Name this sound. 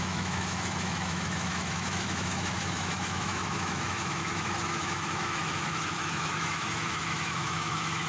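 combine harvester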